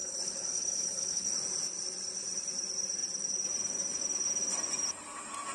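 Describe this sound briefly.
Metal lathe turning an aluminium end plug.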